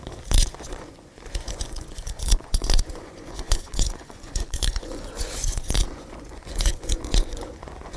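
Knife blade scoring and prying the flaky bark of a fallen pine log: scattered sharp crackles and short tearing scrapes at irregular intervals. The bark here is partly dried out.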